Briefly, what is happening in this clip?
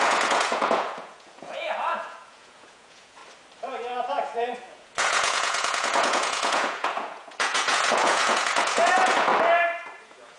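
Reball markers firing long rapid volleys of rubber balls in a large gym hall: three bursts of fast shots.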